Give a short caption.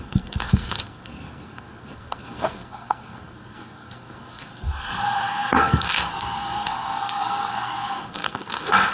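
Parchment paper crinkling and rustling as a baked brownie is lifted out of a square metal pan by its paper lining.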